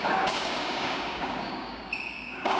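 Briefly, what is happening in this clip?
Racquetball rally: a series of sharp ball strikes off racquets and the court walls, each ringing out in the enclosed court's echo.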